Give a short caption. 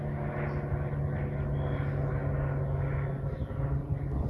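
Propeller aircraft flying overhead.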